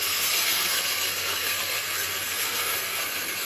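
Steam iron giving off a steady, continuous hiss of steam from its soleplate as the steam button is pressed. The tank holds a 50-50 mix of water and white vinegar, and the steam is descaling the iron, blowing limescale gunk out of the soleplate holes.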